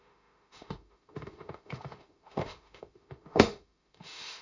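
Paperback books being handled and set down: a string of light taps and rustles, a louder thunk about three and a half seconds in, then a short papery slide.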